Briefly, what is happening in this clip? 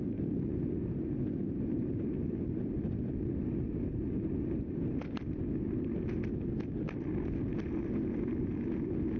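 Steady rush of wind over a bicycle-mounted camera's microphone and tyre noise on asphalt while riding at speed, with a few sharp clicks scattered through.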